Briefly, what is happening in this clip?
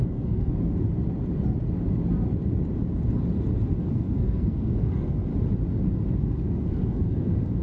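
Steady, low drone in the cabin of a Boeing 737-800 descending with flaps extended: its CFM56-7B engines running and air rushing past the fuselage, heard from a window seat beside the wing.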